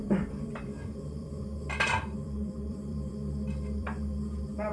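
A few separate clinks and knocks, the strongest about two seconds in, over a faint steady hum, with a short pitched sound near the end.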